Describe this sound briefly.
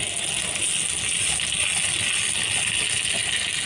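Cumin seeds and dried red chillies sizzling and crackling in hot refined oil in a small tempering pan: a tadka being fried.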